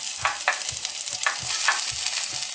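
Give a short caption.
Sliced onion sizzling in hot oil in a clay pan, stirred with a spoon that knocks and scrapes against the pan in a steady rhythm. The onion is being gently fried to flavour the oil.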